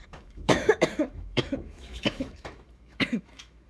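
A person coughing repeatedly: a cluster of coughs about a second in, then a few more spaced through the next two seconds.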